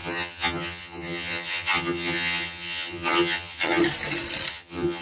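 Metal spoon stirring uncooked elbow macaroni coated in melted butter in a glass baking dish. The dry pasta rattles and the spoon scrapes and clinks against the glass in irregular strokes.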